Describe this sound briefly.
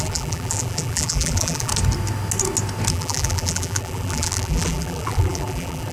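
Typing on a computer keyboard.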